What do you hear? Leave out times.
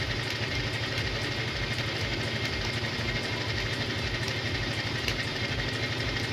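Motorcycle engine idling steadily with an even low pulse, and a thin steady high tone above it.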